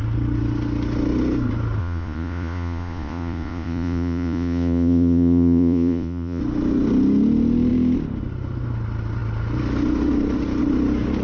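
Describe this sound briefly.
The single-cylinder four-stroke engine of a KTM 500 EXC enduro motorcycle running under load while ridden, its note rising and falling with the throttle.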